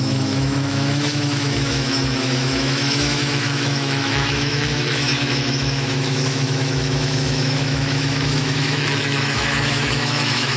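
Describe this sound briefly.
Hoversurf Scorpion hoverbike's four electric propellers running as it lifts off and hovers: a loud, steady droning buzz whose pitch drifts slightly.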